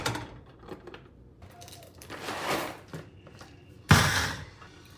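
Kitchen handling sounds around a stovetop kettle and a Ninja personal blender: a sharp clank at the start, a rattling swell about two to three seconds in, and a short loud burst about four seconds in that fades quickly.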